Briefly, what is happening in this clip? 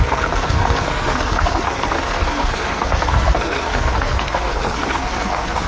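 Water jets of a large garden fountain splashing steadily into its stone basin.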